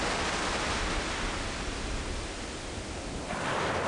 Kilkeel Beach
Really close to the waves